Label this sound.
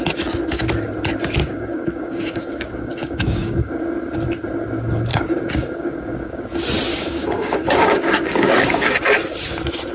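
trading cards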